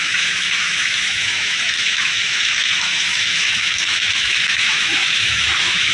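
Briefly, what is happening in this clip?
Heavy rain falling steadily on wet paving and leaves: an even hiss with scattered ticks of individual drops.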